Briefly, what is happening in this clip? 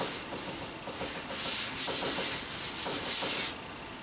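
Hands rubbing and smoothing a sheet of paper pressed onto a gel printing plate, a soft dry swishing in a series of strokes that swell and fade, to transfer the paint onto the paper.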